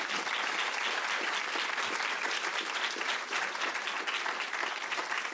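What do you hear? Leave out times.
Audience applauding.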